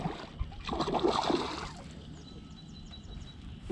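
Hooked largemouth bass splashing and thrashing at the surface while being fought on a rod. About halfway through comes a quieter stretch with a quick run of faint high ticks.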